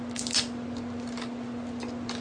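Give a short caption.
Scissors snipping and peeling the plastic shrink-wrap seal off a hot sauce bottle's cap.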